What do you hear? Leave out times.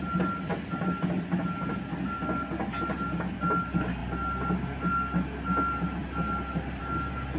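Komatsu crawler excavator's travel alarm beeping at an even rate over its running diesel engine and the rattle of its tracks as it moves.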